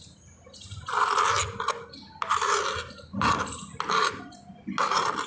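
A metal spoon scraping and scooping thick vegetable curry in a small clay pot: a handful of short, separate scrapes.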